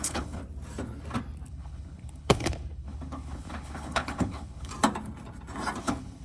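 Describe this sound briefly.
Handling of Ethernet patch cables and plastic connectors in an equipment rack: scattered clicks, taps and rustles, with several sharper knocks.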